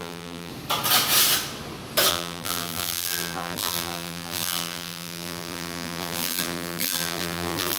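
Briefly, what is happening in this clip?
A small metal blade scraping short strokes along the tile edges and joints of a shower niche, clearing mortar.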